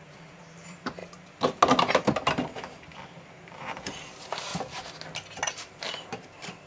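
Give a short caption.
White plastic waste-pipe fittings being handled and fitted together. Irregular clicks, knocks and clatters come in several bursts as the T-piece, connector and trap parts are pushed and tightened into place.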